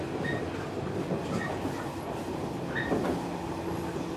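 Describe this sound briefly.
A JR 115 series electric train running at speed, heard from inside the car. Steady wheel-on-rail running noise carries a steady hum, with irregular clicks as rail joints pass under the wheels.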